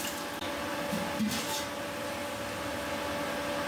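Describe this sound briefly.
Cooking sounds at a kitchen stove.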